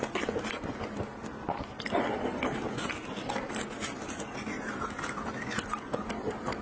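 Close-miked clicks and scrapes of a spoon scooping roe out of a halved sea urchin's spiny shell, mixed with mouth sounds of eating.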